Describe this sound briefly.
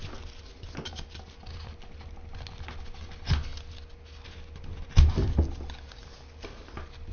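Carving knife slicing into hard black locust (Robinia) wood.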